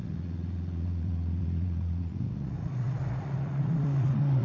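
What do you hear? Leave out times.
Supercar engine running steadily at low revs.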